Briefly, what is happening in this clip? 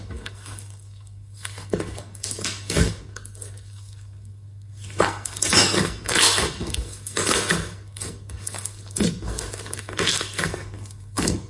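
Large lump of red slime squeezed, folded and pressed by hand, giving sticky, wet crackling in three bouts with quieter stretches between, over a faint low steady hum.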